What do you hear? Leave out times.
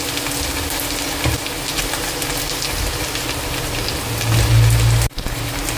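Fish and potato pieces sizzling as they fry in a kadai, stirred with a steel slotted spoon that scrapes against the pan. The sizzling comes in loud spells, with a lower steady hiss between them.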